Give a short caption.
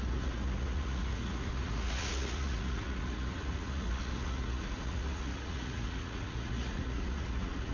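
Steady low engine and road rumble of a vehicle being driven, heard from on board.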